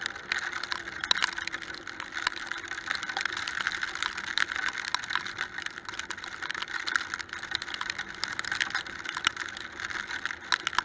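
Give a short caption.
Two-stroke dirt bike engine running steadily as the bike rides a rough trail, with many sharp clicks and rattles throughout.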